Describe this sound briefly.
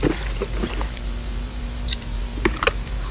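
A person chewing chocolate candy close to the microphone, with irregular small mouth clicks and smacks.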